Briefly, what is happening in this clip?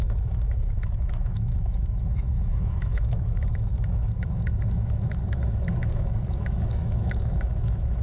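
Steady low rumble of a bicycle ride picked up by a bike-mounted camera on a wet path, the wind and road vibration heavy on the microphone. Scattered light ticks sound over it.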